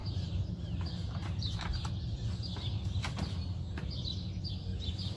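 Small birds chirping, short repeated high calls over a low steady background rumble.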